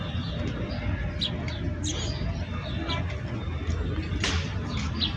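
Sparrows chirping in short, scattered high notes over a steady low background rumble, with one sharp click about four and a half seconds in.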